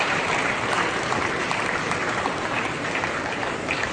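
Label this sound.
crowd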